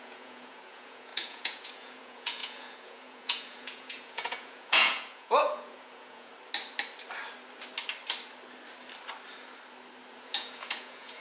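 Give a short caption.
Scattered sharp metallic clicks and clinks of a click-type torque wrench on the carrier bearing cap bolts of a GM 10-bolt rear axle, set to 60 foot-pounds, over a steady low hum.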